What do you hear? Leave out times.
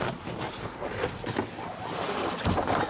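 Rummaging and scraping under a car seat as a heavy plastic socket-set case is worked loose and pulled out, with scattered knocks and clunks of the case against the seat frame and floor.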